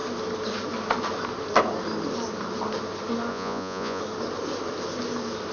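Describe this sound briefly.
Classroom room tone: a steady buzzing electrical hum over a background hiss.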